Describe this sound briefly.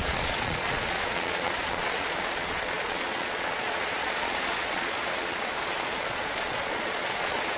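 Steady rush of flowing river water, an even noise with no change in level.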